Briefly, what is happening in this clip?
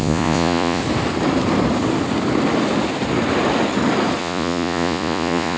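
Steady rush of wind buffeting the microphone of a camera moving down a groomed ski slope, with the scraping hiss of sliding over packed snow underneath.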